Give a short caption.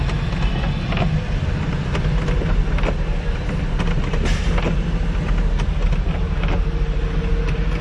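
Steady engine and road rumble of a car heard from inside its cabin as it drives along a flooded road.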